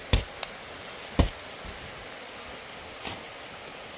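Two heavy thuds about a second apart, then a few lighter knocks, as heavy sacks are heaved about and dropped while being unloaded from a pickup truck's bed.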